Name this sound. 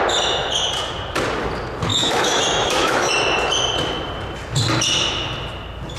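squash ball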